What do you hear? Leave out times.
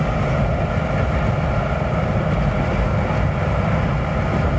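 2001 Hummer H1's 6.5-litre V8 turbo diesel running steadily at highway cruising speed, about 2,000 rpm, heard inside the cab together with road and tyre noise.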